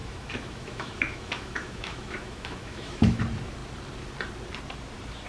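Close-up chewing of toasted bread spread with seedy cloudberry jam: irregular small crunches and clicks, with one louder crunch about three seconds in.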